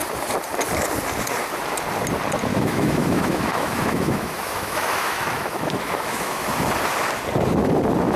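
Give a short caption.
Skis hissing over groomed snow with wind rushing across the microphone during a downhill run.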